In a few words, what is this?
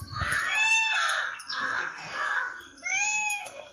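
animal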